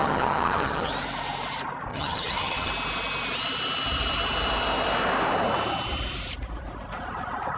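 DeWalt 18V cordless drill boring a hole into a wooden post through a steel mounting plate. The motor whine stops briefly about one and a half seconds in, rises as it spins back up, and cuts out again near the end, followed by a run of quick clicks.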